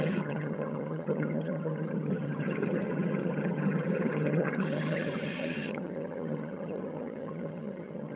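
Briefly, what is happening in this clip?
Scuba regulator breathing underwater.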